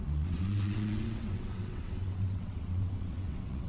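Road traffic rumble with a motor vehicle passing about a second in, its engine note rising and then easing off.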